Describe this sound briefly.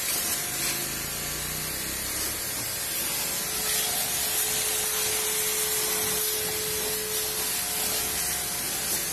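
High-pressure washer jet spraying water onto a car's bodywork: a steady hiss with a faint steady hum underneath.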